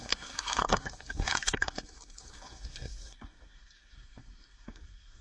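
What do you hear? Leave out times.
Underwater handling noise: water rushing and a run of knocks and thuds as a speared amberjack is gripped and moved about against the camera.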